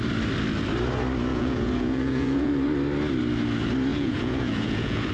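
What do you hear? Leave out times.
The engine of a 2022 Gas Gas EX250F, a 250 cc four-stroke single-cylinder dirt bike, heard from on the bike while it races. The revs rise and fall continuously with the throttle and gear changes.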